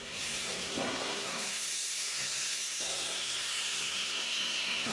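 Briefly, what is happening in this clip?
Small tank steam locomotive hissing steam.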